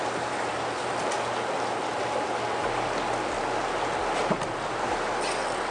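Steady rush of water pouring over a dam spillway, with a faint steady hum underneath.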